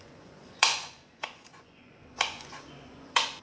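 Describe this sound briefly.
Kitchen knife cutting okra on a bamboo cutting board.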